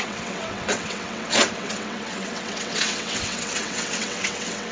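Clear plastic packing wrap rustling and crinkling as it is handled and pulled off a new printer. There are a few sharp crackles, the loudest about one and a half seconds in, over a steady low hum.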